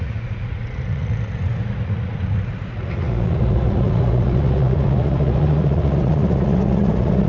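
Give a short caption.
An alcohol-burning light super stock pulling tractor engine runs at full throttle under sled load. Its pitch climbs and wavers.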